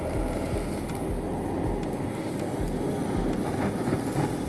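Handheld gas blowtorch flame burning steadily, a continuous rushing noise, as it is played over the food.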